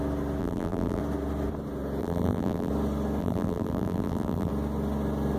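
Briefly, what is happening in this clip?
Engine of a vehicle driving slowly across sand, heard from inside the cab as a steady drone with a few brief dips.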